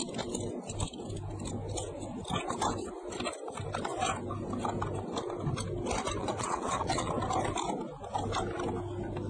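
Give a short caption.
Irregular clicks and clatter of a plastic Thomas toy train and its two-battery holder being handled: hard plastic parts knocking and snapping.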